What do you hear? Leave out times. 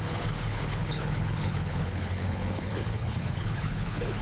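Bulldozer's diesel engine running steadily and loud, its pitch shifting slightly a few times, with light metallic clicking over it.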